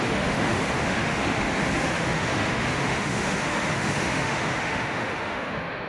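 Coupled Hayabusa and E6-series Komachi Shinkansen train passing through a station at speed without stopping: a loud, steady rush of noise that slowly fades as the train goes by.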